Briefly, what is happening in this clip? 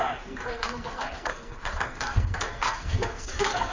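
Table tennis balls clicking off paddles and the table in rallies, a steady run of quick, irregular clicks, with more knocks from neighbouring tables mixed in.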